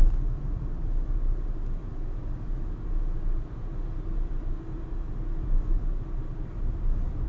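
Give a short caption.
Inside the cabin of a Renault ZOE R110 Phase 1 electric car driving in city traffic: a steady low rumble of tyres and road, with no engine note.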